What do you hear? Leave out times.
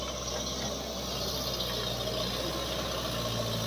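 JCB 3DX backhoe loader's diesel engine running steadily under load as the backhoe arm digs into a dirt bank.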